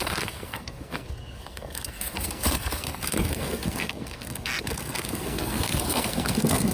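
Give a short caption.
Rummaging through trash.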